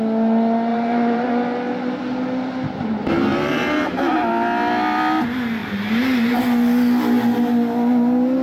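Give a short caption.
Honda hatchback race car in the 1601–2000 cc touring class, its engine revving hard up through the gears: the pitch climbs steadily, drops at each shift and climbs again. Several passes follow one another with abrupt cuts between them.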